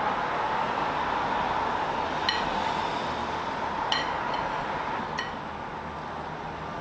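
A metal utensil clinking three times against a ceramic plate while cutting into a crème caramel, over a steady background rush.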